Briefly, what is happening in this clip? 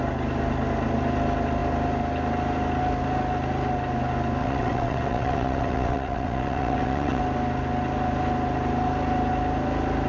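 ATV engine running steadily while the ATV is ridden along a gravel trail.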